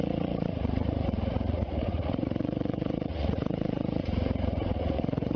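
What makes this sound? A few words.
dirt bike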